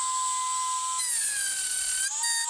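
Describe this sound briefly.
Rotary tool's high-speed motor whining as its bit cuts notches into the rim of a teak wheel. The pitch sags each time the bit bites into the wood.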